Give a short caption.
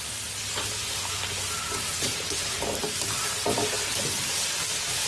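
Chicken wings in a palm sugar and vinegar sauce sizzling in a nonstick wok as a plastic spatula stir-fries them, with repeated scrapes and knocks against the pan.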